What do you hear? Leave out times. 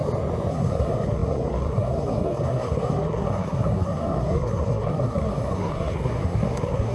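Propane burner and air blower of a homemade foundry furnace running steadily, a dense even rush of flame and air with most of its weight low and middle in pitch.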